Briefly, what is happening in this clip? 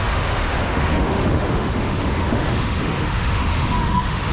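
Wind buffeting the microphone over the rush of water along the hulls of an F18 catamaran sailing fast downwind at about 12 knots, steady throughout.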